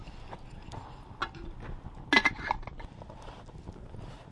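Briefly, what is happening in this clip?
Metal camp cookware clinking and knocking around a kettle hung over a campfire.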